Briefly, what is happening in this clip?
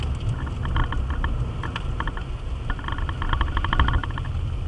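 Steady low rumble of a car's engine and tyres on a wet road, heard inside the cabin.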